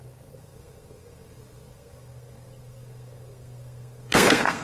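Mauser Model 71/84 rifle in 11mm Mauser firing a single shot about four seconds in: one sharp, loud report followed by its echo.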